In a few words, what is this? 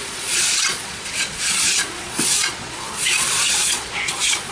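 hand tool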